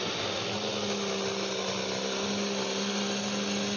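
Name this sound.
blender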